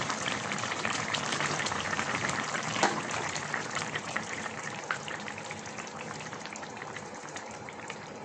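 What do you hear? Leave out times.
Thick sponge-gourd and fish curry bubbling in a pan.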